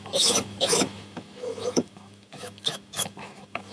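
Ontario Rat 1 folding knife's steel blade stroked along a leather strop loaded with polishing paste: several short, quiet swipes, irregularly spaced, as the edge is finished after sharpening.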